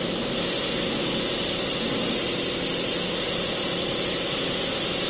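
Mori Seiki MT-2000SZ CNC turning/milling center running under power: a steady mechanical hum with hiss, unchanging throughout, as the lower turret is jogged on its X axis.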